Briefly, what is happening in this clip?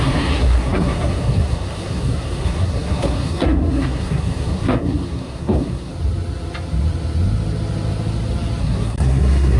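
Komatsu D20P bulldozer's diesel engine running.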